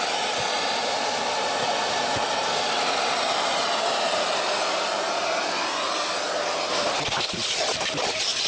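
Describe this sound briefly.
Vacuum cleaner running steadily while a car interior is vacuumed. The suction sound shifts, dips briefly several times and is broken by short clicks and knocks as the nozzle moves over and bumps the surfaces.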